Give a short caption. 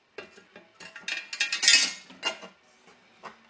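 Hard plastic and metal parts of a flight data recorder's tape unit being handled and fitted together.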